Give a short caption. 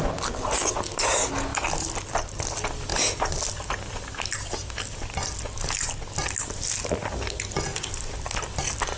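A person eating rice and fish curry with his hand and chewing it close to the microphone: wet chewing and crunching with many sharp, irregular mouth clicks.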